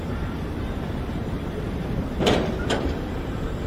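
Wind rumbling on the microphone as a tower swing ride circles high in the air, a steady low rush. About halfway through come two short sharp sounds, half a second apart, the first the louder.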